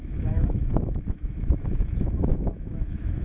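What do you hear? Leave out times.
An engine runs steadily in the background with a low hum.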